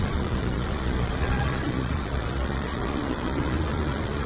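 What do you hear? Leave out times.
Street traffic with a motor vehicle's engine running close by.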